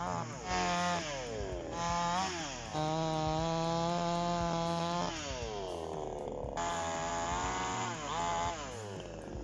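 Chinese-made 45 cc two-stroke chainsaw cutting through the trunk and branches of a felled tree. It is revved up to full throttle, held at high revs through each cut, then let drop back toward idle, several times over.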